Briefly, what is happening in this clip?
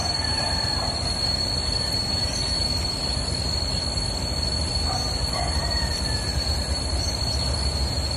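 Steady low rumble of road traffic with passing trucks, with a constant high-pitched whine and faint short squeaks and chirps scattered over it.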